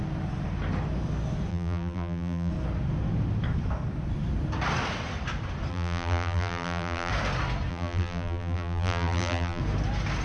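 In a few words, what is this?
scrap loading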